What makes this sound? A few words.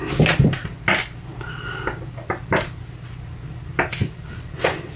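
lock plug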